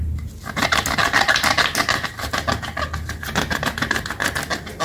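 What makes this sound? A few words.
washing apples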